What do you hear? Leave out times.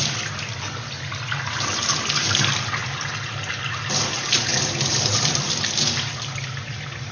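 Tap water running into a stainless steel sink, splashing as a baby chimpanzee holds its hands in the stream; the splashing swells louder now and then.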